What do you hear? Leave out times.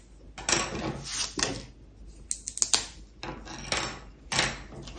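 Thin wooden sticks clicking and clattering against a hard tabletop as they are picked up and laid down, mixed with the rustle of stiff paper cut-outs being handled. The clatter comes in a busy run of short clicks and scrapes.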